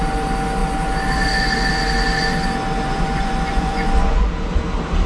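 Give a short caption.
DN Solutions Puma TT2100 CNC lathe face-grooving a brass part.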